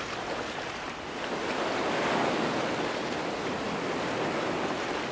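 Sea surf washing in over a shallow beach: a steady rushing of water that swells about one and a half seconds in, then eases back.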